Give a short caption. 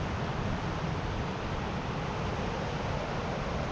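Wind blowing across the microphone, a steady rushing noise.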